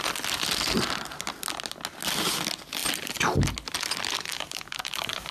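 Thin clear plastic bag crinkling and crackling in irregular bursts as it is handled and pulled open by hand.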